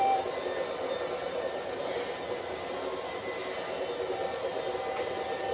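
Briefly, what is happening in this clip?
LGB G-scale model trains running on the garden layout: an even running sound of motors and wheels on the rails.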